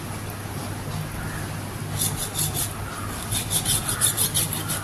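A kitchen knife scraping and cutting at the bone end of a raw chicken drumstick: a quick run of short rasping strokes, several a second, starting about two seconds in.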